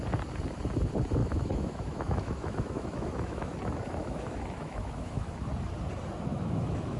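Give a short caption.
Wind buffeting the microphone.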